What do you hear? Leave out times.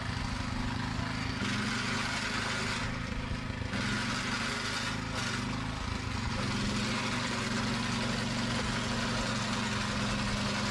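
Small petrol engine of a two-wheel walk-behind mower running steadily while cutting grass.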